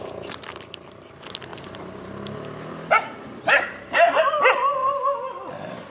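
Stray street dogs barking and whining, begging to be fed: two sharp yelps about two and a half seconds in, then a run of barks and a longer, wavering whine.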